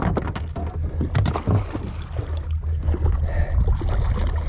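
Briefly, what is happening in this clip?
Small fishing boat at sea: a steady low hum under wind and water noise, with irregular knocks and clicks.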